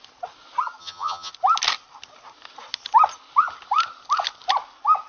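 French pointer (Braque français, Pyrenees type) whining in short, rising-and-falling yelps, about two or three a second, with a brief pause in the middle. A sharp click about two seconds in is the loudest single sound.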